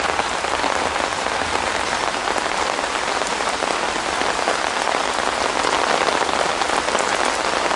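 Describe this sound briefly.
Steady rain falling on a tent, heard from inside the tent: an even hiss of rain dotted with individual drop ticks.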